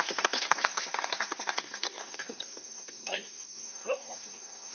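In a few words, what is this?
applause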